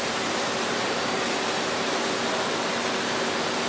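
Steady hiss with a faint low hum running under it.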